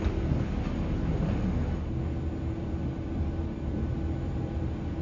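Steady low rumble of a parked airliner and airport ground noise heard in the jet bridge, with a steady hum that comes in about one and a half seconds in. A couple of light knocks near the start.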